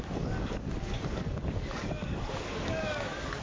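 Wind buffeting the camera microphone with a steady low rumble, while spectators' voices call out in the background, more plainly in the second half.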